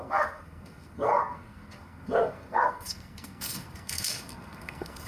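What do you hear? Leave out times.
A dog barking off and on.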